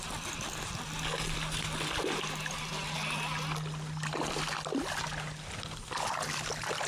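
Water sloshing and splashing against a plastic kayak hull, with a few short knocks and splashes from handling and casting. A steady low hum runs underneath and stops near the end.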